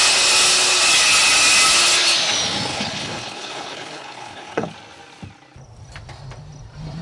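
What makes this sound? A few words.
circular saw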